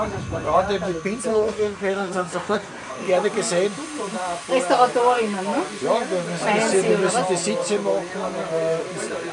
Siller-Straße, Strasshof an der Nordbahn, Österreich - locomotive ride
Eisenbahnmuseum Strasshof: short passenger ride with historic steam locomotive
Niederösterreich, Österreich, 1 May 2022